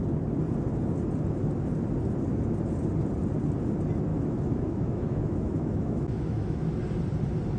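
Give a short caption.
Airliner cabin noise inside a Boeing 787-9 in flight: a steady low drone and rush of air and its two GEnx-1B engines.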